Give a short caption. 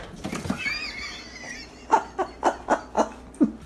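An animal call.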